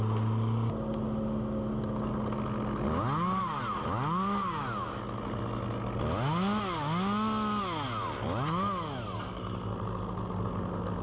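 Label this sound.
chainsaw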